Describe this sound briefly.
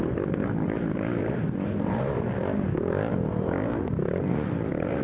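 Racing ATV engines revving up and down as quads pass one after another, with scattered clattering knocks.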